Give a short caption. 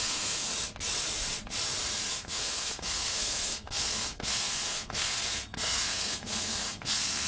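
CO2 laser cutting machine cutting 4 mm wood: a loud, steady hiss, broken many times by brief gaps.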